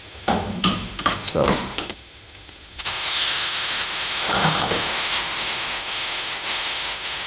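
Boiled leeks going into a hot stainless frying pan with browned pancetta: a few clattering knocks, then a loud sizzle sets in suddenly about halfway through and keeps on as they are stirred.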